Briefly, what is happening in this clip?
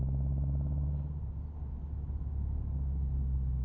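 Subaru Crosstrek's flat-four boxer engine heard through a Nameless Performance 5-inch muffler while driving. A steady exhaust drone at cruise creeps slowly up in pitch.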